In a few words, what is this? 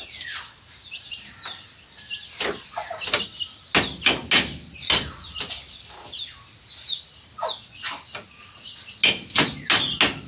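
hammer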